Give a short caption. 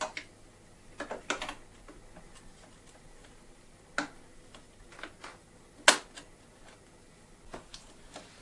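Metal parts and tools being handled on a mountain bike's rear suspension linkage: scattered sharp clicks and knocks, with three longer rattling clatters.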